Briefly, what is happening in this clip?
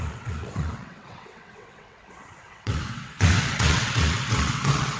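Basketball game on a hardwood gym floor: a ball bouncing, rapid footfalls and short sneaker squeaks, in busy runs broken by a few quieter lulls.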